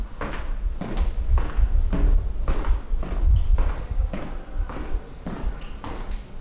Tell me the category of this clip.
Sound effects > Human sounds and actions